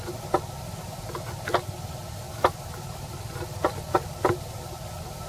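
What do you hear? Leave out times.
Outdoor tree-canopy ambience.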